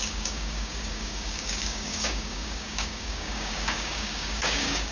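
Scattered light ticks and paper rustles as a small piece of adhesive-backed felt is handled and its paper backing peeled off, the biggest rustle near the end, over a steady low hum.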